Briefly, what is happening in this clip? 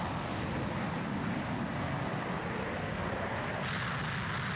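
Su-30SM fighter's twin AL-31FP turbofan engines at takeoff power: a steady, dense jet noise as the aircraft takes off and climbs away, its upper range shifting abruptly a few times.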